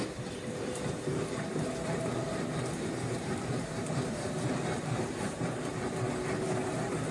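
Two sharp knocks about a second apart as things are handled on the top of the table saw, followed by a low steady background noise. The saw itself is not running.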